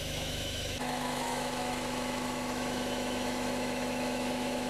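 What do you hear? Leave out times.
Cylinder head resurfacing machine running, its rotating cutter skimming the face of an aluminium cylinder head from a Ford Focus ST225's five-cylinder engine: a steady machine hum that grows louder.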